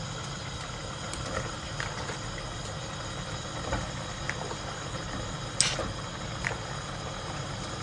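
A few light clicks and knocks of cooking utensils over a steady low hum, the sharpest knock about six seconds in.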